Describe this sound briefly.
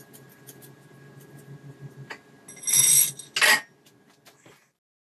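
Workshop handling of steel parts.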